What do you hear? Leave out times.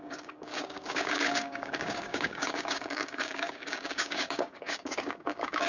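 Large rubber inner tube for a 25-inch loader tire being folded and stuffed by hand into the tire: rubber rustling and rubbing against the tire, with a few short squeaks.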